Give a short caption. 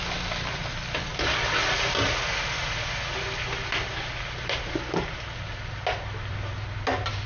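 Minced aromatics and seasoning frying in oil in a steel wok.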